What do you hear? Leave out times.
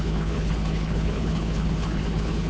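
Steady hum of a Lincoln Pipeliner 200D engine-driven welding machine running under load, with the faint, irregular crackle of a stick-welding arc as an uphill root bead is run with a 7016 rod on 2-inch pipe.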